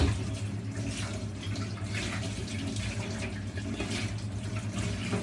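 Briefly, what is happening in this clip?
Water running from a kitchen tap into a sink, splashing unevenly, with occasional sharp knocks and a steady low hum underneath.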